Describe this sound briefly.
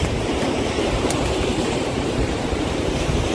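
Sea waves washing against a concrete breakwater, with wind buffeting the microphone.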